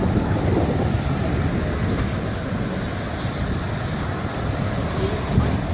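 Street traffic at a busy intersection, dominated by the low running noise of a heavy diesel truck, a concrete mixer, close by. Faint thin high squeals come now and then in the first half, and a short sharp knock comes about five seconds in.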